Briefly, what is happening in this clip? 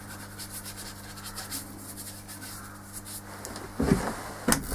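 High-voltage transformer humming steadily while an electrode arcs into a wooden bowl, burning fractal (Lichtenberg) patterns.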